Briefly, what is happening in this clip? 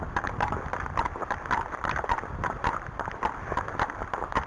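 Hooves of two horses, a black Friesian and a chestnut Arabian, walking on a tarmac lane.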